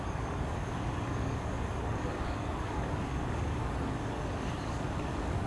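Steady outdoor background rumble, heaviest in the low end, with a faint steady hum running through it.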